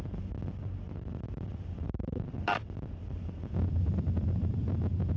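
Cessna 152's Lycoming O-235 four-cylinder engine droning steadily with airflow noise, heard inside the cockpit; the drone grows louder about three and a half seconds in. A brief high chirp sounds once about two and a half seconds in.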